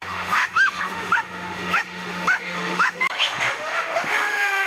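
Dogs barking and yipping in short, high, arching yelps, about two a second, with a steady low hum underneath that stops about three seconds in.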